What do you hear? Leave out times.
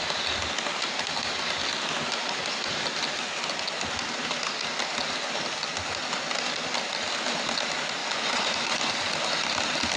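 HO-scale model trains running on KATO Unitrack plastic-roadbed track: a steady rapid clatter of many small wheels clicking along the rails as a freight train of tank cars and container flat cars rolls by.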